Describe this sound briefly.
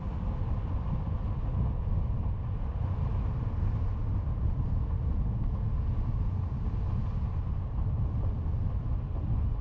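Steady wind rumble on the microphone of a bicycle rolling at speed on asphalt, with a faint steady hum from the wide knobby tyre on the road.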